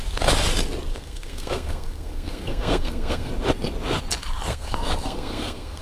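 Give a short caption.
Close-up crunching bites into a frozen ice cake: a series of sharp crackling crunches.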